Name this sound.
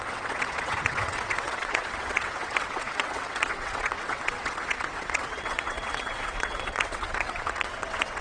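crowd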